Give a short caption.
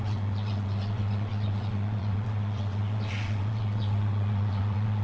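A steady low mechanical hum, like a motor or engine running without change, with a few faint bird chirps over it.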